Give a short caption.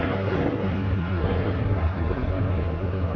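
Jet airliner's turbofan engines at takeoff thrust during the takeoff roll.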